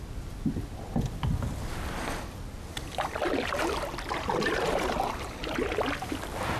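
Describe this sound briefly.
A kayak under way: water swishing and splashing against the hull in irregular strokes, with scattered light knocks and clicks.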